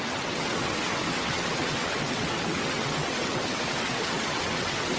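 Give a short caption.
Heavy hail falling in a wind-driven storm, a dense, steady din of countless stones striking the patio, pool and roof.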